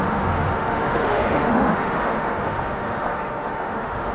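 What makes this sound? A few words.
traffic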